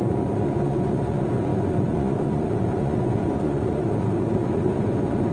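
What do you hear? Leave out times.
Steady cabin drone of a Bombardier Q400 twin-turboprop airliner on approach with its landing gear down, heard from inside the passenger cabin: a constant, loud hum with a few steady engine and propeller tones.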